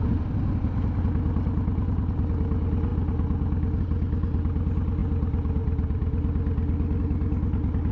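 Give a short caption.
Harley-Davidson V-twin motorcycle engine running steadily while the bike is ridden.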